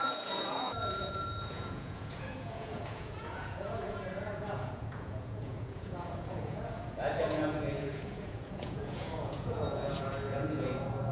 Pulau Pinang, George Town, Penang, Malaysia - drone log 23/02/2013 b
Goddes of Mercy Temple, bells
(zoom h2, binaural)
23 February 2013